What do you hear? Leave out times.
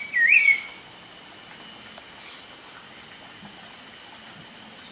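Rufous-bellied thrush singing: three bouts of short, warbling phrases with pauses between them, over a steady high-pitched background buzz.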